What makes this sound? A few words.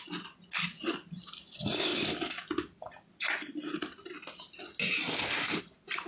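chewing ice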